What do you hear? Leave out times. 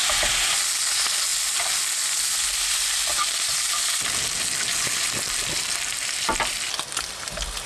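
Pieces of pork sizzling as they fry in a nonstick pan on a portable gas stove, with a few clicks of metal tongs turning them.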